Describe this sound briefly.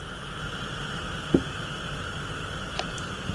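Steady hiss with a few short sharp clicks.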